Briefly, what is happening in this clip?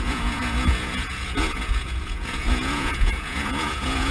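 Dirt bike engine revving up and down over and over as the rider works the throttle on a rough trail. Under it runs a steady low wind rumble on the onboard camera's microphone.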